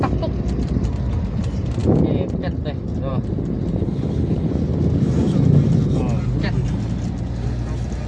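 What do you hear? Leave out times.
Steady engine and road rumble inside a moving car's cabin, with brief snatches of voices now and then.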